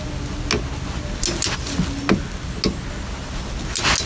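Socket ratchet clicking as it is worked back and forth on a brake caliper bolt: sharp clicks, singly and in close pairs, about every second.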